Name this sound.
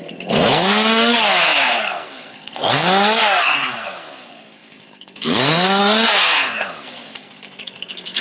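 chainsaw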